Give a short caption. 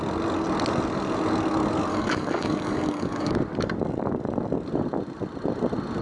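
Bicycle rolling over pavement, heard from a camera mounted on the bike: steady tyre and road noise with rattling knocks from the frame and mount over bumps.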